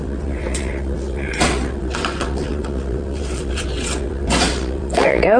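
Light scattered clicks and taps of chopsticks picking at gummy candy sushi in a plastic tray, over a faint low steady hum. A short vocal sound near the end.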